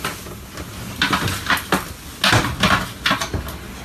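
Several light knocks and clicks of small objects being handled on a worktop, irregularly spaced, the loudest about two and a half seconds in and just before the end, over a faint low hum.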